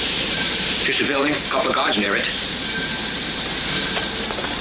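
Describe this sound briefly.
Steam train sounds.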